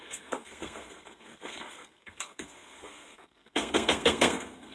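Hand tools working at a switch box: scattered light clicks and taps, then a quick run of sharp taps about three and a half seconds in.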